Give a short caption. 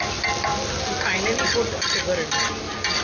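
Metal spatula repeatedly striking and scraping a large flat griddle (tawa) while chopped onion, tomato and green chilli sizzle in oil. This is the frying of the onion-tomato base for egg bhurji. The strikes come at an irregular pace, some with a brief metallic ring, over a steady sizzle.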